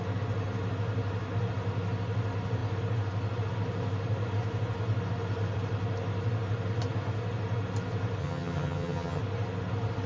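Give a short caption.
Steady low machine hum.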